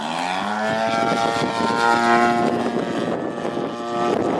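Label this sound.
airplane engine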